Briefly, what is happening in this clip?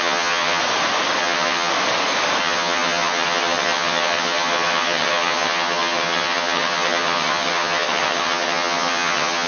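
Rain falling steadily, a soft hiss with a few scattered drop ticks.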